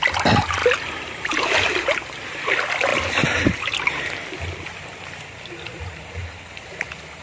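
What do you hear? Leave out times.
Shallow river water splashing and sloshing in irregular bursts as it is stirred while looking for shrimp, over the steady run of the stream.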